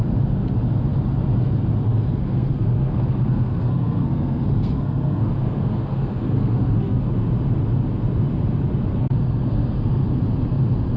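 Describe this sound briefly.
Steady cabin noise of an Emirates Airbus A380-800 in flight: an even, deep rumble of engines and airflow, with a few faint clicks.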